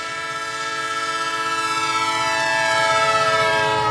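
Train whistle sounding one long, multi-note chord that grows louder; from about halfway through part of the chord slides down in pitch as the train passes.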